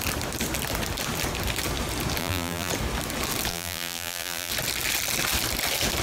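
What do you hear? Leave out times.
Clear plastic wrapper of a packaged honey bun crinkling as it is handled and bitten from.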